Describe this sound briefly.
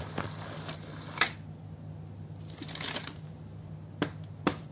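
Battery-powered Thomas & Friends toy trains, Thomas and Charlie, running on plastic track with scattered small plastic clicks and knocks.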